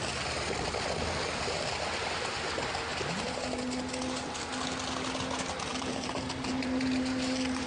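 Concrete pump running as wet concrete gushes out of the pump hose into a form, a steady rushing noise with scattered small splats and clicks. A low steady hum rises in and holds from about three and a half seconds in.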